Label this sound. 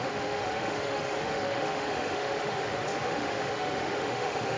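fan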